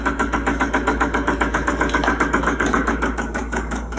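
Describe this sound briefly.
Battery-powered motor of a KiwiCo cardboard spin-art machine spinning its paper-covered wheel, with a fast, even rattle.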